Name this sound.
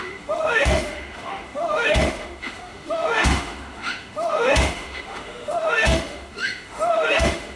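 heavy bag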